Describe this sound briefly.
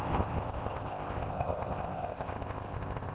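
Radio-controlled mini racing car's electric motor and gears whining, the pitch wavering up and down with speed, over the rush of tyres on carpet and a rattle of small clicks from the chassis, heard from a camera mounted on the car.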